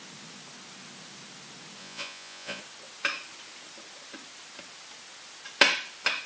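Light metallic clicks of a disk adapter being handled and slotted into an aluminium adapter rack: a few faint clicks one and a half to two and a half seconds in, then two sharper clicks near the end, over near silence.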